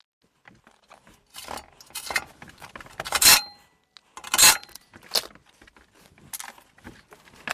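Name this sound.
cordless drill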